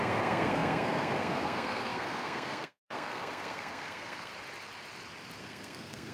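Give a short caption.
Surf breaking on a shingle beach.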